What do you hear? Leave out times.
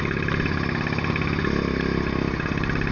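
The small Villiers 9E two-stroke single-cylinder engine of a Pengor Penguin amphibious ATV running while the machine moves through the water.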